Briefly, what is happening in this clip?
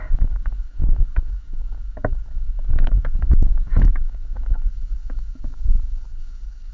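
Rollerblades rolling on a paved sidewalk: a continuous low rumble with frequent irregular knocks and clatters, and wind buffeting the microphone.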